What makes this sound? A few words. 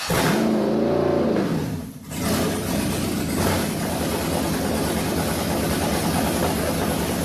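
car engine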